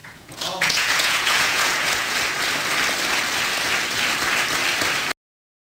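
Audience applause from a seated crowd in a hall, starting about half a second in and cut off abruptly about five seconds in.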